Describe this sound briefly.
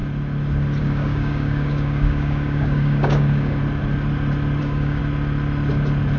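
Generator running with a steady drone.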